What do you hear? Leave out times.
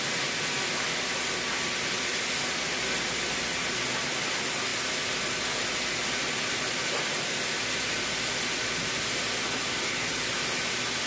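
Loud, steady din of sawmill machinery: a large log band saw (gergaji selendang) running without a break.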